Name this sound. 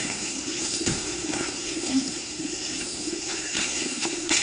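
clicks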